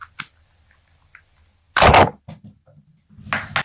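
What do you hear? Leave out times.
Silicone dice mold being flexed and peeled off a cured green resin die: scattered small crackles and clicks as the silicone pulls away from the resin.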